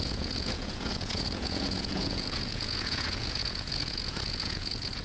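Subaru Impreza's naturally aspirated flat-four boxer engine running at speed, heard from inside the cabin, mixed with tyre noise and spray on wet tarmac. A steady high-pitched whine runs over it.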